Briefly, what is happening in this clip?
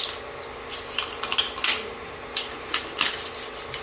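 Kitchen knife cutting into a raw whole chicken as it is deboned, giving a handful of sharp clicks and snaps from the blade and the carcass.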